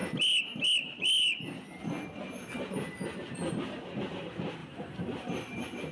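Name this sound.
whistle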